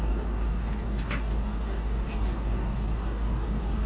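Steady low rumble of a car idling, heard from inside the cabin while stopped, with a couple of faint brief ticks.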